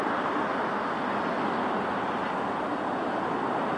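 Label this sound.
aircraft engine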